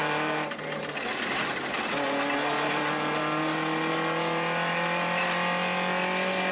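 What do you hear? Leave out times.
Suzuki Jimny's 1.3-litre 16-valve four-cylinder engine heard from inside the cabin, pulling hard under load with the revs slowly climbing.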